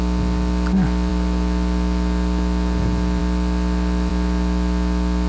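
Steady electrical mains hum, a low buzz with a stack of evenly spaced overtones, with a faint short sound about a second in.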